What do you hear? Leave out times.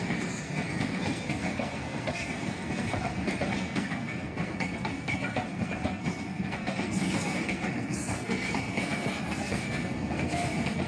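Pakistan Railways passenger coaches of the Rehman Baba Express rolling past as the train departs, a continuous rumble with wheels clattering over rail joints and a steady high-pitched whine above it.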